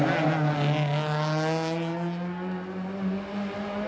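Fiat Panda RS rally car's 1.4-litre four-cylinder engine pulling hard out of a hairpin, its note rising steadily in pitch as it accelerates away.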